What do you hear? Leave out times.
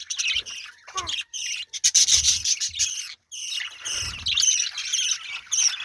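A flock of budgerigars chattering and chirping without a break, a dense mix of quick high warbling notes, with a few sharper squawks dropping in pitch.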